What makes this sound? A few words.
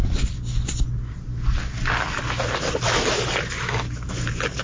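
scraping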